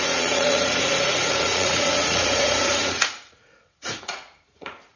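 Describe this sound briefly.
Power drill with a Forstner bit boring a shallow stopped-depth hole into a wooden kayak deck for a magnet latch.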